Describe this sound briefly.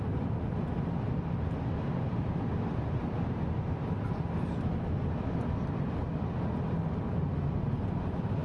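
Steady road noise heard inside a car cruising at motorway speed: tyres on the road and the engine running, with a faint steady whine on top.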